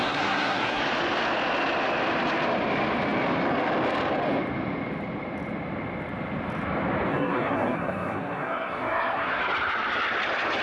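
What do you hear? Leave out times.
Jet noise from the Frecce Tricolori's formation of Aermacchi MB-339 trainers, a steady loud rush of their turbojets.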